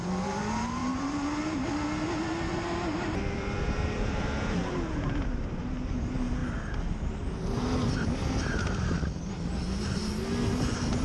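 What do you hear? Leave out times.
Formula SAE race car's high-revving engine heard onboard, its note rising and falling in pitch as the throttle is opened and closed through the corners.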